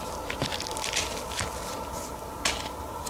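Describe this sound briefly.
Sharp, dry crackles and snaps.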